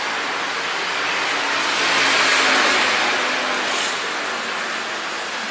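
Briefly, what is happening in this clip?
Steady street traffic noise.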